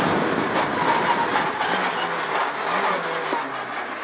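Cabin noise inside a Mitsubishi Lancer Evo X rally car: engine and tyre noise, growing steadily quieter as the car slows for a hay-bale chicane.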